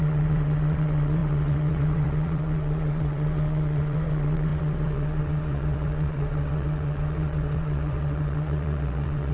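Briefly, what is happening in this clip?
Steady low electrical hum with an even hiss from the QCW pancake Tesla coil's driver power supply while its DC bus voltage is brought up; the coil itself is not arcing.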